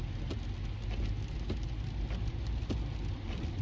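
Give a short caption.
Car travelling at freeway speed in heavy rain, heard from inside the cabin: a steady low rumble of tyres on wet pavement, with rain hitting the windshield in many small ticks.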